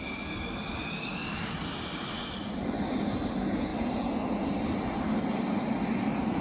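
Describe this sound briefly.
Military jet engines.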